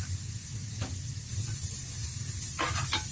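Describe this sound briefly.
Green bell peppers sizzling gently in mustard oil on a low flame, over a low steady hum. A metal spoon clicks sharply against the pan several times as the peppers are turned and lifted out.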